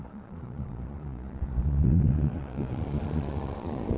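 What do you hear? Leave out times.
Wind buffeting the microphone of a moving bicycle, a fluctuating low rumble with occasional bumps.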